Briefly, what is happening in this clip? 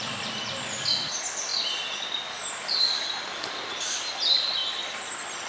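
Birds calling in woodland: many short, high chirps and trills one after another.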